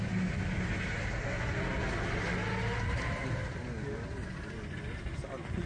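A car's engine running close by, a low rumble that eases off about halfway through, with faint voices underneath.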